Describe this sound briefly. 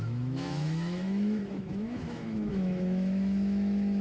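Turbocharged car engine accelerating hard from a standstill, heard from inside the cabin: the engine note climbs and drops back at each gear change, with a burst of hiss at the first shift.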